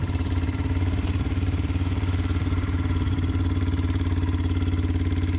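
ATV engine running steadily close by, holding one even pitch with a fast regular beat.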